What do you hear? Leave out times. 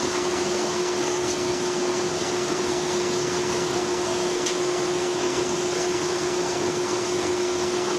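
Class 37 diesel locomotive running along the line, heard from inside its cab: a steady engine drone with one strong constant hum over even running noise. It does not rise or fall at all.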